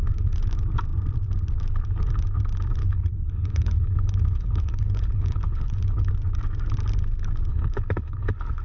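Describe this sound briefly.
Wind buffeting the microphone of a camera mounted high on a sailing dinghy's mast: a loud, steady low rumble with scattered faint clicks.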